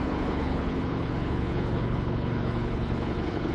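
A boat engine running steadily at one constant pitch, an even mechanical hum heard from inside the cabin.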